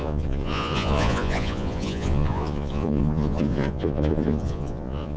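Wind buffeting the camera microphone over water moving around a sit-on-top kayak at sea, with a few light knocks about three to four seconds in.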